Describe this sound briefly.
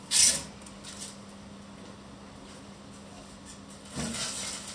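A metal stovetop grill pan and grate being unpacked: metal clatter as they are lifted and set down, with rubbing and scraping of styrofoam packing pieces and cardboard in irregular bursts.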